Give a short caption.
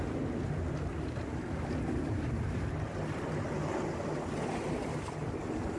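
Small waves lapping against a rocky shore with wind on the microphone, a faint steady low hum underneath, and a couple of brief knocks.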